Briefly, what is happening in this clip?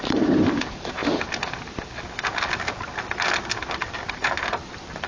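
Rustling and scattered small clicks in pellet bedding as a Russian dwarf hamster moves about.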